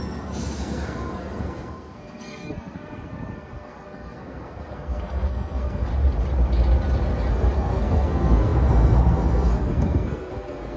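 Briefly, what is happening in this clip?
Gothenburg tram pulling into an underground station: a whine that falls slowly in pitch as it brakes over the rumble of the wheels, echoing off the station walls.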